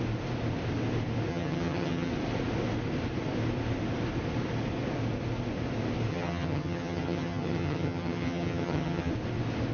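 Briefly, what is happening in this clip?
1977 KONE inclined elevator car travelling down its sloped shaft: a steady hum and rumble.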